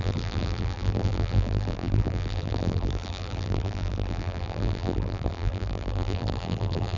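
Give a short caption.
Wind buffeting the microphone over the low rumble and scattered clatter of a freight train of tank cars on the tracks.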